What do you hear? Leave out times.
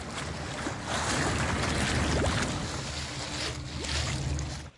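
Wind gusting across the microphone over choppy, wind-driven lake water lapping against the shore wall.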